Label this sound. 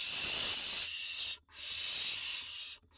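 barn owl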